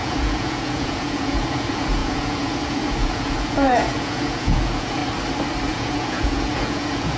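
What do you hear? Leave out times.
Steady low hum of room noise, like a fan or air conditioning.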